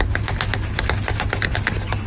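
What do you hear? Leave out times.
Snow foam fizzing and crackling on a car wheel and tyre as its bubbles burst: faint, irregular tiny pops and clicks over a low steady hum.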